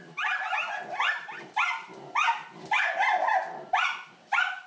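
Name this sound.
dog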